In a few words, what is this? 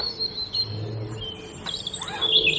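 bird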